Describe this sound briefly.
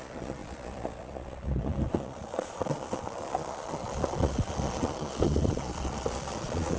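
A snow pusher blade on a hand truck scraping heavy wet snow along a brick-paver walkway, with the hand truck rolling.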